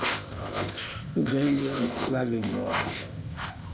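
A voice talking indistinctly, with short clicks and rustles of handling near the start and again about three seconds in.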